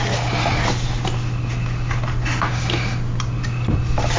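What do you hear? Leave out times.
A Leaf Metal Draft Football cardboard card box being handled: scattered taps, scrapes and crinkles.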